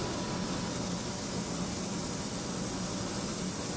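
Malt-cleaning machinery (bucket elevator, derooter and aspirator) running steadily: a loud, even mechanical noise with a low hum underneath.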